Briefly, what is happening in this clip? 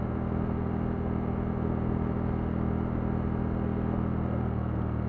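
2024 Triumph Scrambler 1200 X's 1200 cc parallel-twin engine and exhaust, heard from the rider's seat.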